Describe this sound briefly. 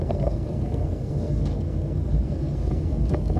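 Car engine and tyre rumble heard from inside the cabin while driving, with many small rattles and clicks throughout.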